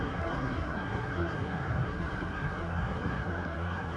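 A steady low rumbling din with a faint hum underneath, even in level throughout.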